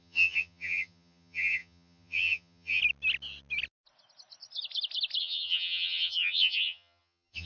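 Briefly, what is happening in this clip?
Small birds chirping in quick repeated high notes.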